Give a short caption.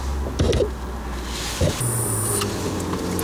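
A handheld lighter being flicked: a few sharp clicks.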